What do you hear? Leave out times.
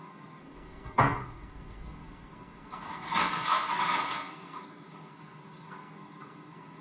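Kitchen sounds at the stove and sink: a single sharp knock of cookware.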